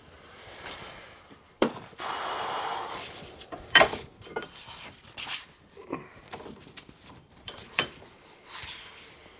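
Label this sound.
wire brush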